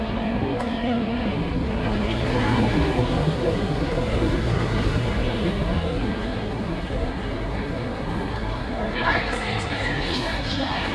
Trankgasse, Köln, Duitsland - Köln Hauptbahnhof
Binaural recording of general atmosphere at the platforms.